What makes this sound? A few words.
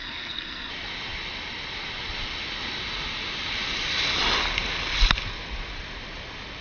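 surf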